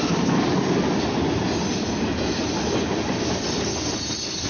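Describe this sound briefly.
Freight train cars rolling past close by, their steel wheels clattering over the rails with spells of high-pitched wheel squeal.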